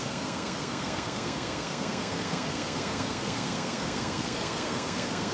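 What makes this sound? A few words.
surf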